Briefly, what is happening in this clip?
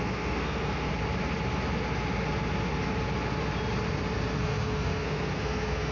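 Fire truck's engine running steadily at a constant speed, a continuous loud drone with a steady hum.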